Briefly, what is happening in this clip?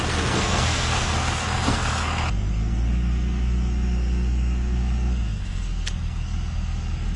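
An old truck driving slowly up a rough mountain road: the engine runs steadily and revs up a few times.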